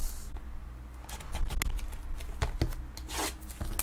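Cardboard trading-card hobby boxes being handled and shifted on a table: scraping, rubbing and light knocks of cardboard, over a steady low hum.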